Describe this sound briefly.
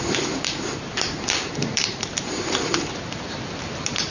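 Steel hook pick clicking and scraping against the pins inside a five-pin Master Lock Pro Series 6835 padlock held under tension, its back rocked across the pins.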